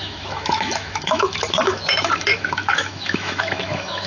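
Pastis pouring from a large glass bottle into a tall glass: gurgling and splashing with small drips and glassy clinks, tailing off about three and a half seconds in as the glass fills.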